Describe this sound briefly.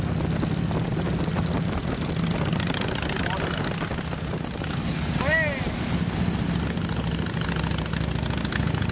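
Harley-Davidson V-twin motorcycle engines running steadily while riding at parade pace, with wind on the microphone.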